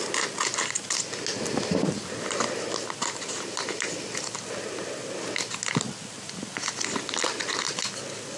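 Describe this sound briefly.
Foil wrapper of a trading card booster pack crinkling and crackling as it is torn open and handled, a scatter of many small sharp crackles.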